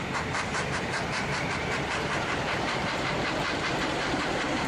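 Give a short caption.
LMS Black 5 4-6-0 two-cylinder steam locomotive working a train, a fast, regular beat of exhaust chuffs with the carriages' wheels running on the track.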